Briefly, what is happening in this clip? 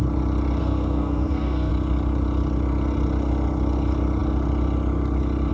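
A steady low hum like an engine running.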